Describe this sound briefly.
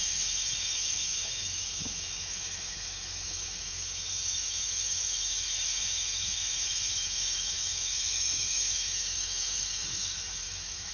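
Air hissing steadily out of a large flotation tire as it is deflated.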